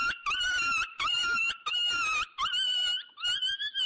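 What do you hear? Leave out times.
An animal calling: a rapid run of about nine short, high-pitched calls, each held at a steady pitch, starting a moment in.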